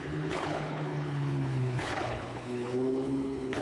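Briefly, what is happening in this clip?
Volkswagen Golf GTI Mk7's turbocharged 2.0-litre four-cylinder running through a Cobra Sport turbo-back sports exhaust with resonator as the car drives past loudly, its engine note rising and falling.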